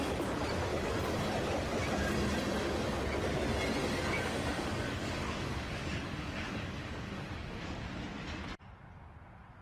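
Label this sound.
freight train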